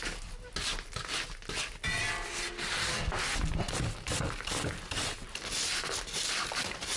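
A soft cleaning brush scrubbing dried mud off a dirty mountain bike in a run of irregular, scratchy strokes.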